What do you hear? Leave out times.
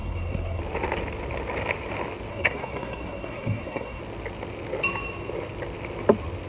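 Scattered light clicks and knocks over a low steady room hum.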